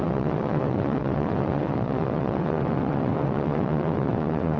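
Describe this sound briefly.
Radical race car driving at speed, heard on board: a loud, steady rush of engine, wind and road noise, with the engine note holding nearly the same pitch throughout.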